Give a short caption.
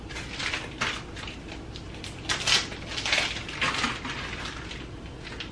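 Crinkly plastic food packet being handled and opened, rustling and crackling in irregular bursts.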